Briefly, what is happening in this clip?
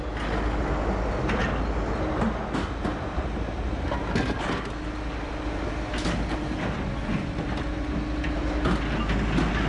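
Liebherr LH 50 scrap material handler working, its machinery running with a steady hum while its grapple handles heavy scrap iron, giving irregular clanks and crashes of metal.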